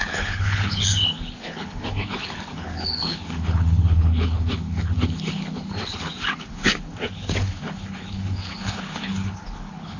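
A vizsla puppy and a goldendoodle play-wrestling: low, rumbling play growls come and go, loudest about three and a half seconds in, over scuffling in the grass. A few faint bird chirps can be heard behind.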